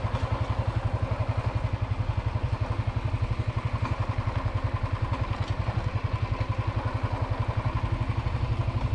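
An engine running steadily with an even, fast low throb of about ten pulses a second, the way a small engine idles. It cuts off suddenly near the end.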